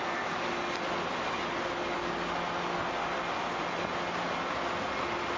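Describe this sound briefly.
Steady, loud rumble and hiss of an MBTA commuter rail train standing at the platform under the station's train shed.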